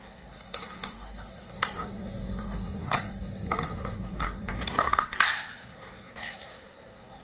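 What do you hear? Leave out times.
Small scissors trimming a strip of false eyelashes.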